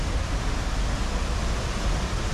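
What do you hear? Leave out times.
Steady rushing noise of a waterfall, even and unbroken, with a deep rumble underneath.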